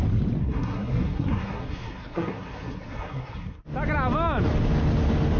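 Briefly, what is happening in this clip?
Wind buffeting the microphone and choppy water slapping against an aluminium jon boat's hull as it moves slowly across a reservoir.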